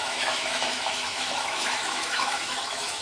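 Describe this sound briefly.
Water jet from a 12 V micro brushless DC submersible pump splashing and rushing steadily, with a faint steady hum underneath.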